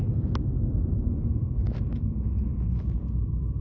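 Steady low engine and road rumble heard from inside a moving minibus, with a brief click about half a second in.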